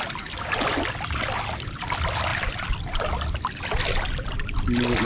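Shallow seawater sloshing and trickling with small splashes and crackles as someone wades through it. A brief voice sounds near the end.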